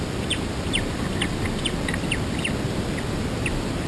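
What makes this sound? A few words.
bird chick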